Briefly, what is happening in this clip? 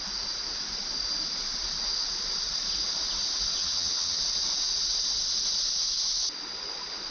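A steady, high-pitched drone of insects, a chorus of cicadas or crickets, over a faint wash of running water.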